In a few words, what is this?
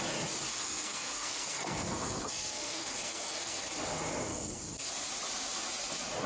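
spray gun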